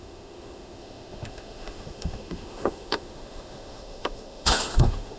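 Handling noise on a fishing boat as a caught crappie is taken in hand: a few light clicks, then two loud knocks about four and a half seconds in, a third of a second apart, over a faint steady hum.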